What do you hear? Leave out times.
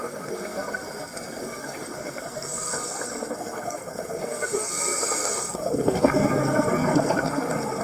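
Scuba diver breathing through a regulator underwater.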